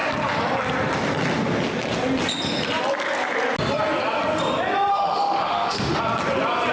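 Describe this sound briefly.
Sounds of a basketball game in a gym: a basketball bouncing on the court, with players' and onlookers' voices, echoing in the large hall.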